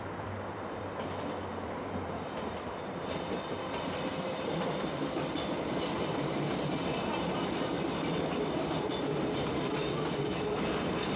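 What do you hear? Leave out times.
Thurbo regional electric multiple unit rolling over the points and along the platform: wheels clicking over rail joints and switches.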